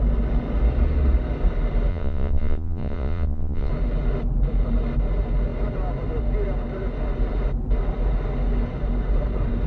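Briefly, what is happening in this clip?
Car driving in town heard from inside the cabin: a steady low road and engine rumble.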